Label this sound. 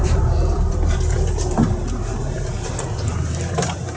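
rumble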